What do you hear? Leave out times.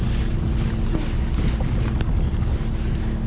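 Fishing boat's engine running steadily under loud wind buffeting the microphone.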